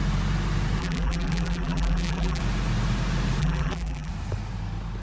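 Steady car cabin noise of an idling car: a low engine hum under an even hiss. Near the end it drops suddenly to a quieter hiss, with the hum carrying on.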